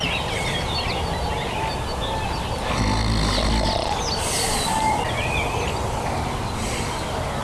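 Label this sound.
outdoor ambience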